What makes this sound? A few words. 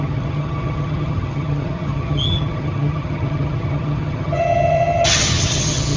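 train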